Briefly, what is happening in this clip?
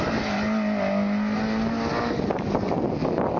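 A rally car driving past at speed, its engine note held steady, over a loud rush of noise.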